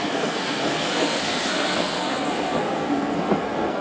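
Steam-hauled train running on the line: a steady rushing noise that swells about two seconds in, with a few short knocks from the wheels and track.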